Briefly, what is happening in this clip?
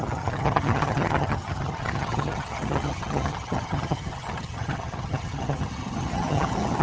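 Wind buffeting the microphone of a camera riding on a moving vehicle, with the rumble of the vehicle and the road beneath it.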